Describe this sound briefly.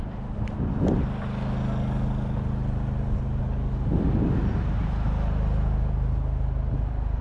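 A vehicle engine running steadily nearby, a low even hum.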